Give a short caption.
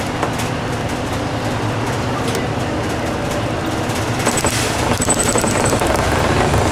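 City bus engine and running gear heard from inside the passenger cabin while the bus is under way.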